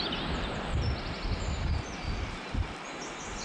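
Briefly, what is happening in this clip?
Small birds singing short trills and chirps, over irregular low thumps of wind buffeting the microphone.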